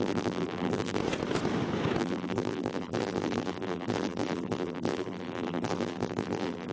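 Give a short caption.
Fireworks display: a dense, unbroken barrage of launches and bursting shells, many sharp bangs in quick succession.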